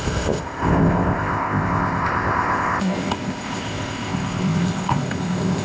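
Engine drone with a sharp, regular click about every two seconds over it; the clicks start about halfway through. Wind and surf noise fill the first half-second.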